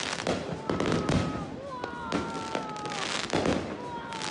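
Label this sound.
fireworks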